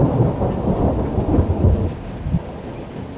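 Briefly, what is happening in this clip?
Strong wind buffeting the microphone.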